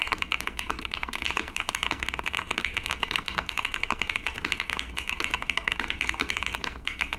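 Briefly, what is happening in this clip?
Continuous fast typing on a custom mechanical keyboard, an OwLabs Jelly Epoch with broken-in Hyperglide MX Black linear switches lubed with Krytox 205g0 on a POM plate, with GMK keycaps. A dense stream of keystrokes.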